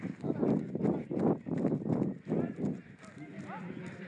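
A person running on a dirt path with rhythmic footfalls, about two strides a second, and hard breathing close to the microphone.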